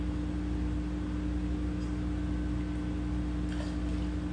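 A steady machine hum from bar equipment, with a low pitched drone, fills the room. Near the end a brief, faint splash is heard as a jigger of lime juice is tipped into a metal cocktail shaker.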